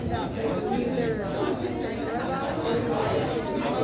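A roomful of students talking in pairs all at once: a steady, overlapping hubbub of many voices.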